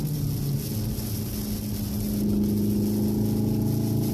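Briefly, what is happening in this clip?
VW Golf 7 R's turbocharged 2.0-litre four-cylinder heard inside the cabin.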